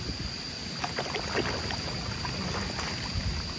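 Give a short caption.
A dense school of catfish thrashing at the water surface in a feeding frenzy, with continuous irregular churning splashes and slaps.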